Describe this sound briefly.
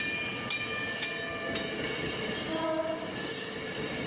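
South Shore Line electric commuter train running down street-running track toward the listener and passing close, with short horn notes as it approaches.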